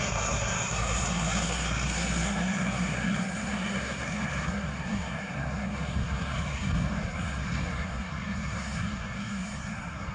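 Allis-Chalmers D17 diesel tractor engine running steadily under way, growing gradually fainter as the tractor pulls away.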